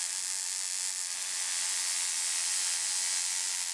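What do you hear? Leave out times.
Magnifier-style Tesla coil running, its sparks making a steady, loud rasping buzz.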